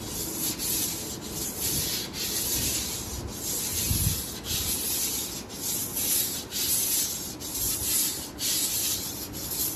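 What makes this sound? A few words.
knife sharpening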